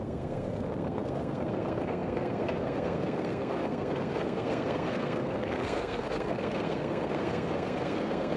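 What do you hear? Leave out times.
Mountain bike riding fast downhill on a dirt and gravel trail: a steady rush of wind on the microphone mixed with tyre noise and short rattles from the bike.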